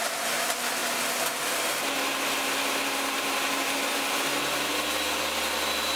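Countertop blender grinding dry, oven-baked banana peels into a granulated powder: a loud, steady motor whir with grinding noise. The motor pitch steps up about one and a half seconds in as the speed is turned from low to high.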